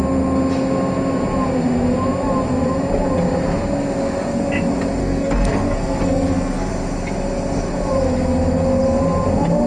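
Caterpillar 385C excavator's C18 diesel engine and hydraulic pump running under load, heard inside the cab, the pitch wavering as the machine digs, swings and dumps. A single sharp knock about five and a half seconds in as the bucket's dirt drops into a haul truck's bed.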